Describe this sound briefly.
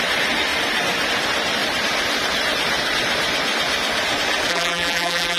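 Band sawmill running, its vertical band saw blade cutting lengthwise through a teak log: a steady, even hiss of blade and motor.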